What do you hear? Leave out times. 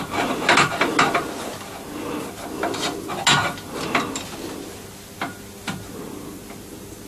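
Irregular metal clicks and clatter from hand work on a vintage Karger lathe's headstock, where an MT3 face-mill arbor is being fitted in the spindle.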